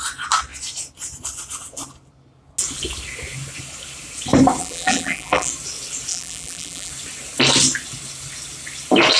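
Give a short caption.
Toothbrush scrubbing teeth in short scratchy strokes. After a brief gap, a tap runs steadily into a sink, with several louder splashes from rinsing and spitting.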